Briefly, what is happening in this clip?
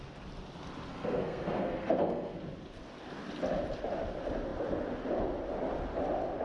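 Wind rumbling on the microphone over a steady outdoor wash of noise.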